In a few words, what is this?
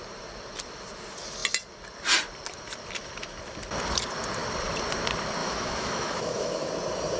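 gas burner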